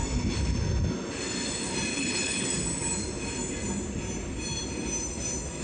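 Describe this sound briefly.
Train wheels squealing on the rails, several high steady tones that come and go over a low rumble of rolling stock.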